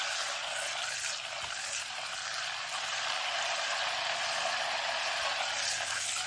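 Butter sizzling steadily in a stainless steel saucepan over a gas flame as it browns, a few faint crackles in the hiss; the sizzle comes from the water in the butter boiling off.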